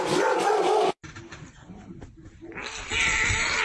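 A German shepherd's loud vocal outburst lasting about a second that cuts off abruptly. After that the sound is low, and a noisy rustle rises near the end.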